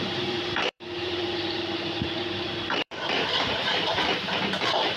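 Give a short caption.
Onions sizzling as they fry in hot oil in an iron kadai, with a wooden spatula scraping and knocking against the pan. The sizzle cuts off abruptly and restarts several times.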